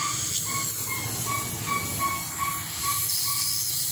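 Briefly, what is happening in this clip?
Oxy-fuel cutting torch burning with a steady hiss as its flame and oxygen jet cut a circle through thick steel plate.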